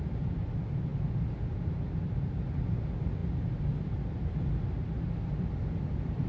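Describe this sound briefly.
Cabin noise of a 2014 Mercedes C180 (W204 facelift) under hard acceleration at high speed.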